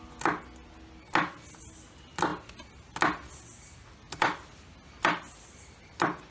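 Garlic cloves being chopped with a large kitchen knife on a wooden chopping board: eight sharp knife strikes on the board, about one a second.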